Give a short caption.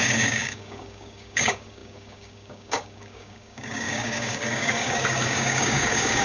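Model steam locomotive's small electric motor whirring as it runs along the track with its wheels rolling on the rails, in three runs with two stops. Sharp clicks come during the stops.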